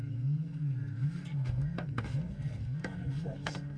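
Clicks and light knocks of hands handling an aluminium awning arm and its fittings, over a continuous low hum whose pitch wobbles up and down over and over.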